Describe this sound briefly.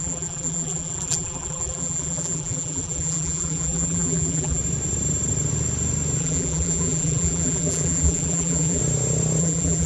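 Steady outdoor ambience.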